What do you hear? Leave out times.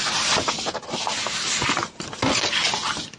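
Sheets of printed paper rustling and sliding as they are handled and lifted off a notebook.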